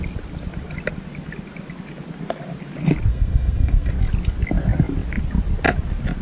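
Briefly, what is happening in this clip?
Underwater ambience picked up by a submerged camera: a low rumble of moving water with scattered sharp clicks and crackles.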